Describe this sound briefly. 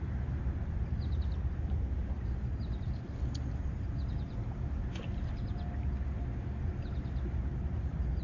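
Outdoor shoreline ambience: a steady low rumble of wind on the microphone.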